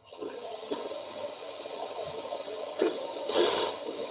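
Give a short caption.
A dog barking.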